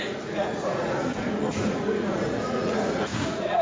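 Boxing-gym sounds: a few sharp slaps and thuds of punches landing, over a steady murmur of background voices.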